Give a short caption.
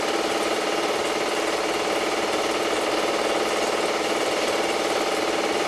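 Super 8 film projector running: a steady mechanical whirr of motor and film transport.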